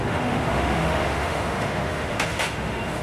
Gongyuan St., Sanchong Dist., New Taipei City - Walking through the traditional market
Walking through the traditional market, Traffic Sound
Sony Hi-MD MZ-RH1 +Sony ECM-MS907
New Taipei City, Taiwan, February 2012